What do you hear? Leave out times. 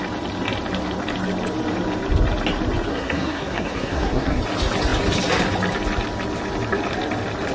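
Onion masala with freshly added ginger paste frying in oil in a pan: a faint, steady sizzle with scattered light clicks.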